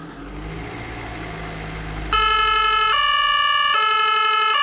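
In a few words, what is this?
ambulance siren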